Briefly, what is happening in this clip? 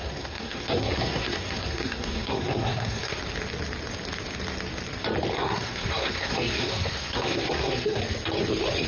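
Fried rice sizzling in a hot wok while a metal ladle stirs and scrapes it, with many sharp clanks of the ladle against the wok.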